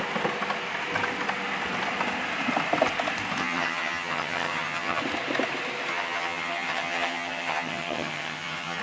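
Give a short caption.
Model train's wheels and motor running along the track, heard from a camera riding on the train.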